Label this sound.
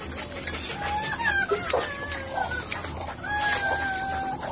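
animal calls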